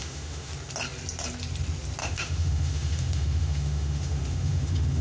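Garlic cloves, bay leaves and tirphal sizzling in hot oil in a steel kadhai as the garlic browns, stirred with a steel ladle that clinks against the pan several times in the first half. A steady low rumble runs underneath and grows louder about two and a half seconds in.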